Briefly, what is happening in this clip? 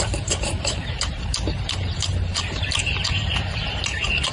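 A person chewing pork belly close to the microphone: many quick, irregular wet smacks and crunchy crackles, over a steady low rumble.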